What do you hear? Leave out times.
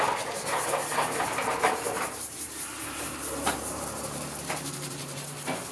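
Cloth rubbing briskly over a hand-held turned cherry-wood apple, wiping its surface.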